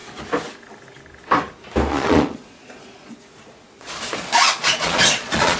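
Packaging and parts being handled during an unboxing: a few knocks and a dull thump in the first half as pieces come out of a cardboard box and are set down, then packaging rustling for about two seconds near the end.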